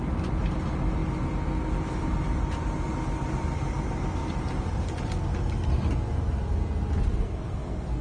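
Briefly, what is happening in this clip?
A vehicle engine running steadily, heard from inside the cabin, with a low hum and higher whines.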